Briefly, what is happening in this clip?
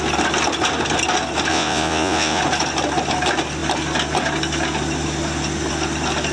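A Bobcat E26 mini excavator's 24.8 HP Kubota diesel runs steadily as the machine tracks and swings. Many sharp clicks and crunches from the tracks on the dirt and gravel are heard over the engine.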